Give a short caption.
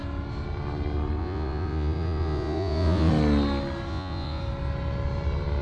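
Nitro RC helicopter's OS 55 AG two-stroke glow engine with a tuned pipe, and its rotor, running hard while flown in fast hurricane circuits to load and warm the engine.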